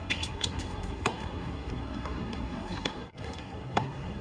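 Tennis rally on an outdoor hard court: sharp racket-on-ball cracks and ball bounces, the strongest about a second in, with shoe scuffs over a steady background hiss. The sound drops out for an instant a little after three seconds in, and a low steady hum follows.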